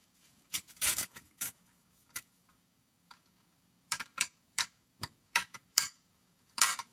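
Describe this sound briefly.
A metal bus-bar terminal block and a scrap sheet-metal mounting plate being handled, making irregular sharp clicks and clinks of metal on metal in loose clusters.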